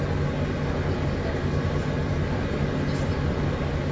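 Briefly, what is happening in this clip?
On-board running sound of a Hino Blue Ribbon City Hybrid city bus: a steady low engine and road hum.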